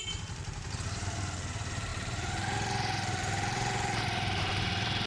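Motorcycle engine of a motorized tricycle running steadily while riding, with road noise; the sound cuts off suddenly near the end.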